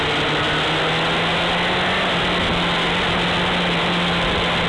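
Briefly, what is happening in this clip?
Yamaha FZ6 N's stock 600 cc inline-four engine accelerating.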